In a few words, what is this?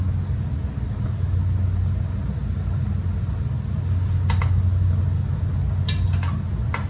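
chopsticks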